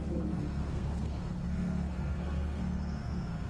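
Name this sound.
traffic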